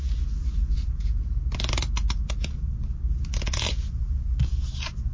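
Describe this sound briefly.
Playing cards being flipped and laid down in a game of solitaire.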